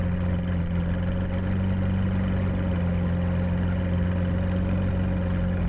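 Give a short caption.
Car engine idling steadily and loud, close by, with no revving.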